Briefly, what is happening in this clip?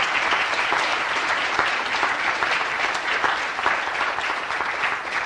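Audience applauding steadily: the dense clapping of a full hall.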